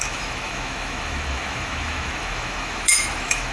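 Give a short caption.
Light clinks of glassware.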